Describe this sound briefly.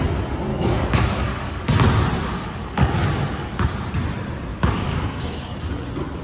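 Basketball bouncing on a hardwood gym floor and being caught and passed during a shooting drill.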